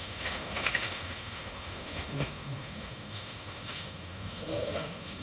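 Insects chirring in a continuous high-pitched drone, with a few faint taps.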